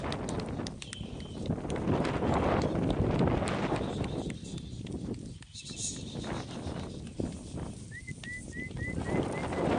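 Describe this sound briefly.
A large herd of Somali goats moving past at close range: a dense, continuous shuffle and patter of many hooves on dry ground and bodies pushing through dry scrub.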